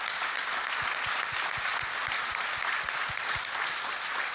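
Audience applauding. One nearby clapper's loud, sharp claps stand out at about three or four a second for the first three and a half seconds, and the applause thins toward the end.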